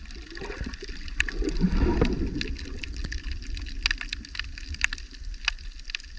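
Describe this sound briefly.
Underwater sound picked up by a submerged camera: a muffled low rumble and water movement, with many sharp clicks and crackles scattered throughout.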